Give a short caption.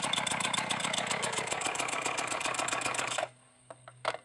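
Metal sampler parts clinking as they are handled.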